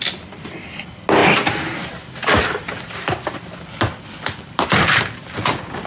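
Kitchen handling sounds: a sharp thunk about a second in, then scattered lighter knocks and clicks as a plastic cereal bowl is carried, set down on a counter and the refrigerator door is opened.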